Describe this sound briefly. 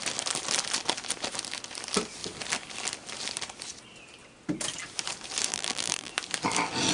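Crinkly rustling of a plastic bag being handled while mini marshmallows are taken out and tossed into a water-filled kiddie pool.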